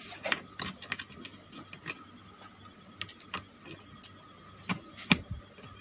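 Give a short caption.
Irregular small clicks and taps of RCA phono plugs being pushed into the jacks on an amplifier's back panel and the cables being handled.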